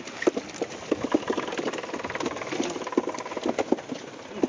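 Freshly landed fish thrashing on a wet net and deck, an irregular run of wet slaps and knocks several times a second. A faint motor hum sits underneath midway.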